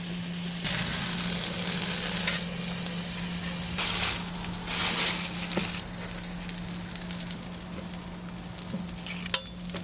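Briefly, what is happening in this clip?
Eggs and sausages sizzling on a flat-top griddle, with a utensil scraping and tapping the griddle now and then and a steady low hum underneath.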